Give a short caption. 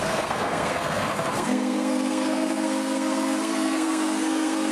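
Shay geared steam locomotive No. 5 working in reverse, its exhaust and steam hiss growing steadily louder as it comes close.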